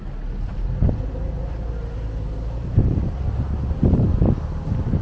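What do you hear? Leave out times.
Street traffic going by on a snowy road.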